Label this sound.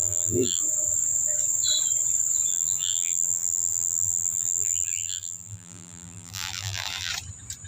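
insects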